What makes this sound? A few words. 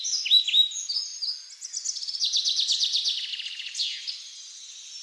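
songbird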